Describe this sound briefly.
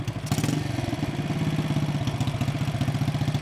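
1968 Harley-Davidson Sprint's horizontal single-cylinder four-stroke engine idling, a fast, even train of exhaust beats at a steady pitch.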